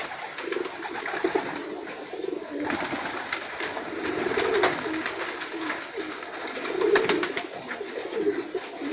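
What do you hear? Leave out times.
Domestic pigeons cooing continuously, several birds overlapping.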